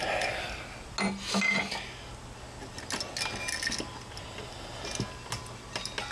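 Light metallic clicks and clinks of a NEMA 6-20 outlet being handled, its metal mounting strap and terminal screws knocking together in the hands. The loudest knocks come a little over half a second in, with scattered smaller clicks after.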